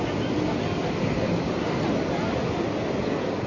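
Ocean surf breaking on a sandy beach: a low, steady rush of noise.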